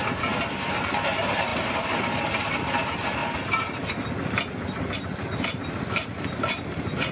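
Vintage stone crusher at work, stones cracking and rattling through it with frequent sharp knocks over a steady mechanical running noise.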